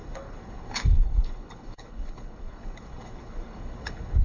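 Small metallic clicks and ticks of a flathead screwdriver working the screws out of a pump's sheet-metal coupling guard. There are two dull thumps, about a second in and near the end, as the guard is handled.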